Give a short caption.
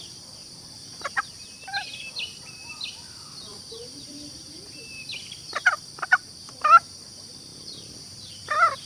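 Green junglefowl calling: scattered short clucks.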